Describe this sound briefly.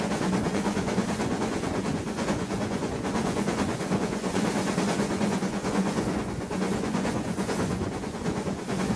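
Steam locomotive running under way, heard close up from its cab: a rapid, steady stream of exhaust beats mixed with the rumble and clatter of the wheels on the rails.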